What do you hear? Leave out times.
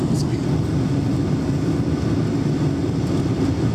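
Airliner cabin noise during the climb after takeoff: a loud, steady rumble of engines and rushing air heard from a window seat over the wing, with a faint steady hum.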